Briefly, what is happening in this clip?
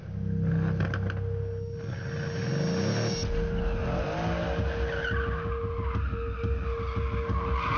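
Mercedes-AMG C-Class Coupé drifting: the engine revs up again and again in rising sweeps while the tyres squeal and skid.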